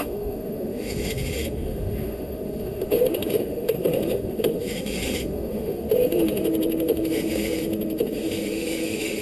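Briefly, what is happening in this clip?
Hands working a conventional levelwind trolling reel on a rod.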